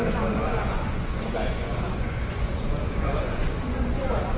Yangpu District, Shanghai - soundwalk
From the building to the subway station, Went underground platforms, Binaural recording, Zoom H6+ Soundman OKM II
Shanghai, China